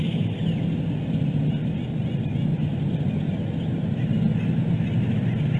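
Steady low rumble of wind on an outdoor nest camera's microphone, with faint high bird calls in the background.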